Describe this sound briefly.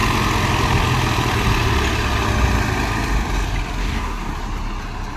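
Tractor diesel engines running under load as a Massey tractor tows a loaded tractor and trolley.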